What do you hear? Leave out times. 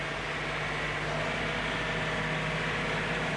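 John Deere 3046R compact tractor's three-cylinder diesel engine running at a steady speed as the tractor drives slowly in, growing slightly louder as it comes closer.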